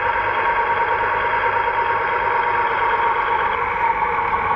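Diesel railcar engine sound from a 00 gauge model diesel multiple unit's sound decoder, a steady drone as the two-car unit moves slowly off.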